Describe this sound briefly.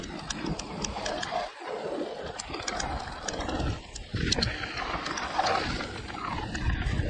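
Wind buffeting the camera microphone on an e-mountain bike riding a dirt forest trail, a rough rumble that swells and dips with speed, with tyres crunching and small rattles and ticks from the bike over the ground.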